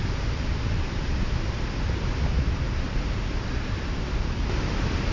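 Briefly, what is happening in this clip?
Wind buffeting the microphone.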